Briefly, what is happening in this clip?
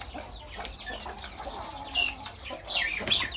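Chickens clucking and chicks cheeping, a dense, continuous chatter of short high peeps, with a few louder sudden calls or knocks here and there.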